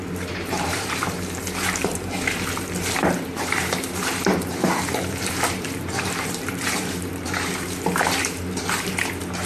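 Hands squishing and turning chicken pieces through a wet yogurt-and-spice marinade in a steel bowl: soft wet squelches with a few louder knocks, over a steady low hum.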